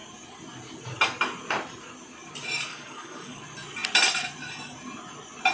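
Metal clinks and clanks from a clamp being worked onto a flat steel bar. There are three quick strikes about a second in, a softer one, the loudest about four seconds in, and one more near the end.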